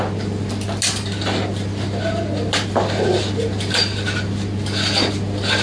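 Shower curtain hooks being fitted onto a metal telescopic shower rod: a few faint, separate clicks spread out over a steady low hum.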